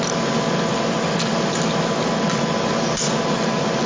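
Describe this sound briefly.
A few scattered sharp clicks and ticks.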